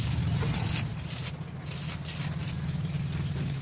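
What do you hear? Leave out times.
Paintbrush strokes scratching finish onto carved wood over a steady low mechanical hum.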